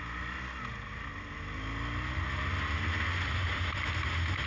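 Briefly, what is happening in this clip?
An engine running, its pitch wavering up and down.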